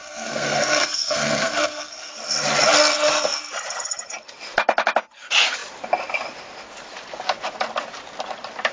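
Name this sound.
mortiser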